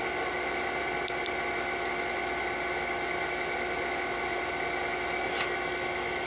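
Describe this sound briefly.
A steady, high electrical whine made of several held tones.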